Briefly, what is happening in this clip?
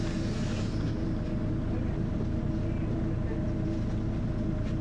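Volvo B10BLE bus's rear-mounted six-cylinder diesel engine working hard on the move, heard from inside the saloon: a loud, steady drone whose pitch shifts as the bus changes speed, with the engine cooling fan whining.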